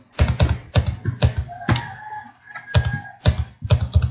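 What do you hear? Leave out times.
Computer keyboard being typed on: a quick, uneven run of key clicks as a command is entered.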